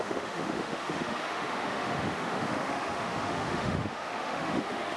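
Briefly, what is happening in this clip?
Steady rushing noise of a public-transport vehicle, such as a tram, train or bus, with wind buffeting the microphone.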